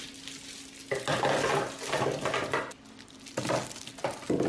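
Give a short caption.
Clear plastic storage bins clattering and knocking on a countertop as they are handled and set down, with small wrapped cheeses dropped into them: irregular clicks and knocks throughout, over a faint low steady hum.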